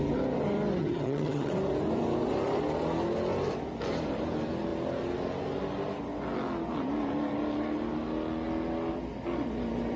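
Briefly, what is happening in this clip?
Car engine running and revving over steady road noise.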